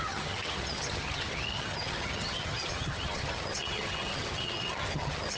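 Outdoor ambience with small birds chirping and trilling on and off over a steady background hiss. A few light clicks and soft low thumps come from hands working around the grinding stone.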